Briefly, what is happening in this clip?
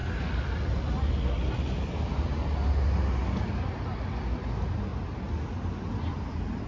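Road traffic passing on a busy multi-lane city street.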